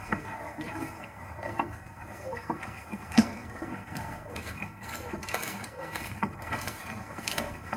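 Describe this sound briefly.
A wooden spoon stirring black beans in soy sauce and water in an enamel pot, with irregular knocks of the spoon against the pot.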